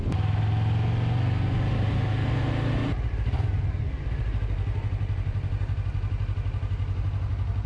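Suzuki V-Strom 250's 248 cc parallel-twin engine running steadily, a low even hum. About two and a half seconds in, the note turns to a faster pulsing, and it cuts off abruptly near the end.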